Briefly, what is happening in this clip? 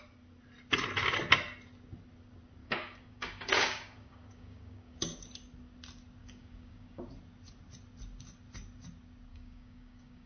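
Metal clicks, scrapes and rattles of a brass lock cylinder being handled and taken apart with a small screwdriver, partly picked up through a contact mic on the lock.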